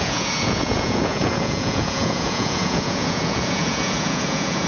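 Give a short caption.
Jet aircraft engines running on a carrier flight deck: loud, steady jet noise with a high turbine whine that shifts slightly in pitch now and then.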